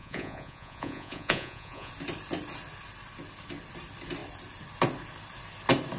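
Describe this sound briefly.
Sliced beef sizzling as it is stir-fried in a small enamel saucepan, with a spatula scraping and knocking against the pan.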